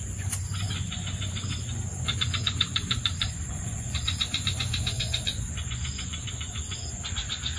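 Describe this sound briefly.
Swamp insects trilling.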